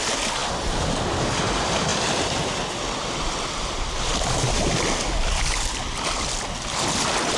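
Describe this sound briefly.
Small waves breaking and washing up onto a sandy beach.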